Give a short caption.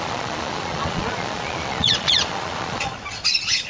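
Parrots squawking: short, sharp calls, mostly in quick pairs, with fainter chirps between them.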